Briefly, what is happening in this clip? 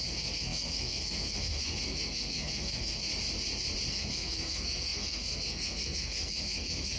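Cicadas singing in a dense chorus.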